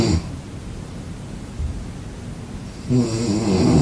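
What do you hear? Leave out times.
A man snoring.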